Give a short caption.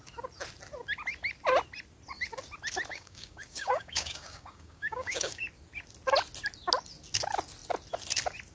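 Natal spurfowl pecking at birdseed on a wooden stump feeder: a quiet, irregular scatter of quick taps and scratches.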